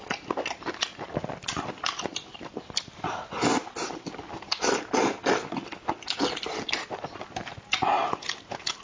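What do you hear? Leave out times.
Close-up eating sounds: noodles slurped from a bowl of hot-pot broth, with wet chewing and many short lip-smacking clicks. Several longer slurps stand out among the chewing.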